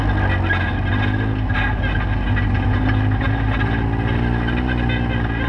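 Polaris RZR side-by-side engines running on a rough dirt trail, with the revs rising and falling as the machines drive along, over the rumble of tyres on gravel.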